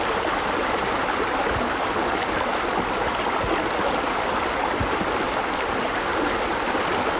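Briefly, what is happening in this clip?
Steady rushing of running water, like a stream or a pool water feature.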